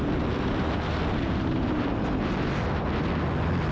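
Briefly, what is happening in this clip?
Husqvarna motocross bike's engine, heard close from the bike itself, revving up and down repeatedly as it is ridden hard round a dirt track, over a steady rush of wind noise.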